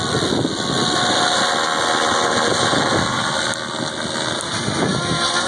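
SAB Goblin 700 electric RC helicopter in flight: a high whine from the motor and drivetrain over the whoosh of the rotor blades, swelling louder about a second in, easing off, then swelling again near the end as it manoeuvres.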